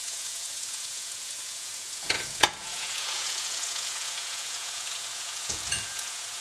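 Chopped onion and garlic sizzling in hot oil in a frying pan. About two seconds in, raw ground beef is tipped in from a bowl with two sharp knocks, and the sizzling goes on a little louder. There is another brief knock near the end.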